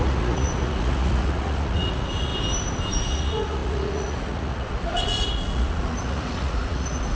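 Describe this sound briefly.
Street traffic.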